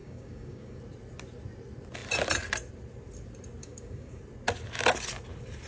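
Stainless steel chopsticks clinking against each other in two short flurries. A sharp click comes just after the second, as the plastic lid of a cup-noodle bowl is lifted off.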